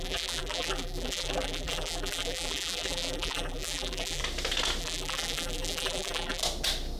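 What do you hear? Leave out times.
Crinkling and crackling of a motherboard's plastic anti-static bag and rustling of its cardboard box as they are handled, a dense run of small sharp clicks.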